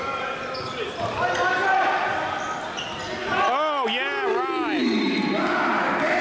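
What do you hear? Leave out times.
Basketball being dribbled on a hardwood gym floor.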